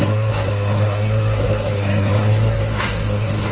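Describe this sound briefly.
JCB 3DX backhoe loader heard from inside the cab: the diesel engine runs steadily under load with a steady whine over it as the backhoe digs. Scattered knocks and rattles come through as the arm is worked.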